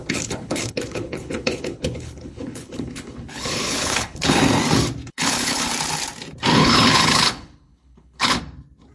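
A power tool undoing the half-inch nuts that hold a brake master cylinder to its booster. It clicks rapidly for about three seconds, then runs in four bursts of about a second each, one with a rising whine, and gives a short burst near the end.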